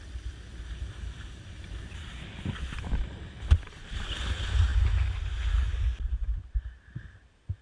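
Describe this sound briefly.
Skis hissing and scraping over soft spring snow, with wind buffeting the action camera's microphone as a low rumble.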